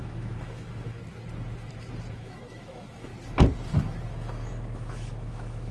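A car door shut with a solid thump a little past halfway through, followed by a smaller knock, over a steady low hum.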